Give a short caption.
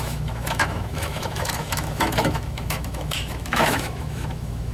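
Plastic power-supply cable connectors being pushed into a computer's sockets and wire bundles being shifted by hand: scattered clicks and rustles.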